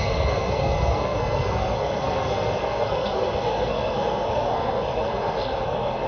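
Rumble of a freight train that has just passed, as a steady noise that slowly fades as it recedes. Two faint, short high chirps come about three and five and a half seconds in.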